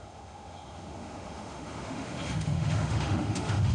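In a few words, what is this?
UTV engine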